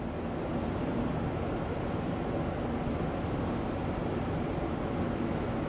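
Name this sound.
ambient noise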